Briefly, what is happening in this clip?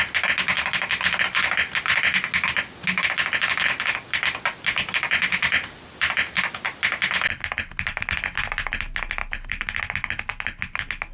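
Fast, continuous typing on a spring-mounted Owlab Link65 custom mechanical keyboard with an FR4 plate and lubed Graphite Gold switches: dense key clacks with brief pauses.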